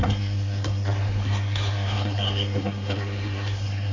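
Light scrapes and faint clicks of a table knife working around muffins in a non-stick muffin pan, over a steady low hum.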